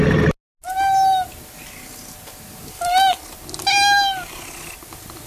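A brief low rumble cuts off abruptly about half a second in. Then a small spotted wild cat meows three times, high clear meows, the last two close together.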